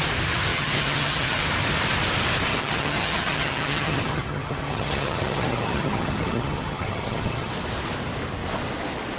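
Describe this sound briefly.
Surf washing onto a rocky cobble shore.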